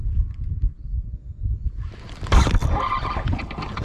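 A hooked spotted bass splashing and thrashing at the water's surface beside the boat, with a loud burst of splashing about two and a half seconds in, over a low rumble.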